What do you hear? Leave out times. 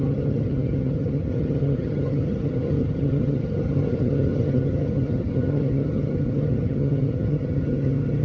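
Boeing 737-800's CFM56-7B turbofan engines at takeoff thrust, heard inside the cabin over the wing: a loud, steady rumble through the takeoff roll, liftoff and initial climb.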